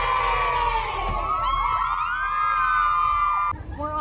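A group of teenage girls cheering and screaming together inside a school bus, many voices at once, with held, gliding shouts that cut off suddenly near the end.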